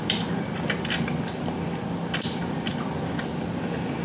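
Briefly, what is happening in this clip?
Mouth sounds of eating barbecue baby back ribs by hand: scattered wet lip smacks and finger licking.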